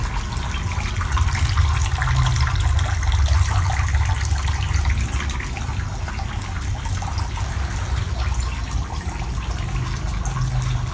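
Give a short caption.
Water running and trickling steadily into a shallow tiled tank, over a steady low rumble.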